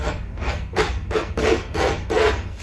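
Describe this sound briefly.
Brisk rubbing of paint across a textured canvas with a small hand-held applicator.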